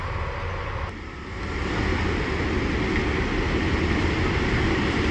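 Heavy military vehicles running, a steady low rumble with a haze of noise above it, growing louder about a second in.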